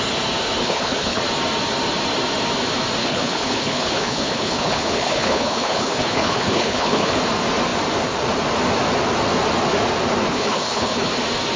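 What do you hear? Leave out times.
Homemade gas turbine jet engine with an unlit afterburner fitted, running steadily: a loud rushing noise under a high, steady whine.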